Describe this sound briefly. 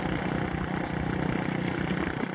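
Quad (ATV) engine running steadily as it tows a sled over snow, over a constant rushing noise.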